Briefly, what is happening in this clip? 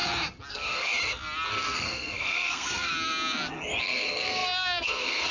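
Animal-like grunting and squealing calls with a wavering pitch, repeating throughout with short breaks.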